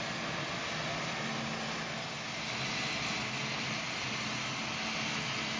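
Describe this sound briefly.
Claas Jaguar self-propelled forage harvester chopping maize, its engine and chopper running steadily under load with a held whine.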